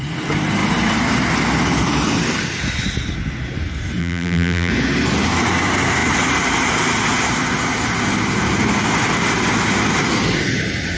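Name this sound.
SUV engine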